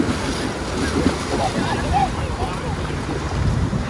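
Small surf waves washing through shallow water, with wind rumbling on the microphone.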